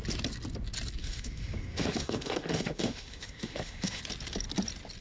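Irregular knocks, slaps and rattles, densest about two to three seconds in, over a steady low rumble of wind on the microphone: a freshly landed spotted seatrout thrashing as it is handled in the kayak.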